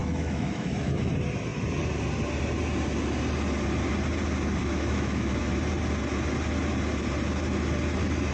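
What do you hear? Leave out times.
Car idling, heard from inside the cabin: a steady low engine hum under a hiss.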